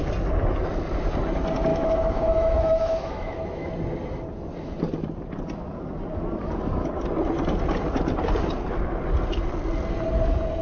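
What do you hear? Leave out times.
Trax e-bike rattling and bumping down a rough dirt singletrack, with a steady rumble of tyres and frame over stones and ruts. The brakes squeak briefly.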